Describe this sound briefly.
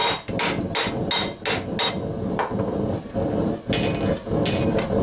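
Escutcheon-style hand hammer striking hot steel plate over the horn of an anvil stake, hot-forming a gauntlet.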